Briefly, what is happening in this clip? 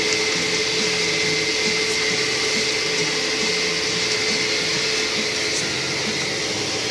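Tractor engine and drivetrain running at a steady pace under load, heard inside the cab while the tractor pulls a land-levelling scraper across the field. It is a constant drone with a steady whine running through it.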